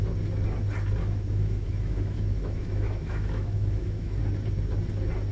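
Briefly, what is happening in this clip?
Dishwasher running: a steady low motor hum under a wash of water, with light irregular taps through it.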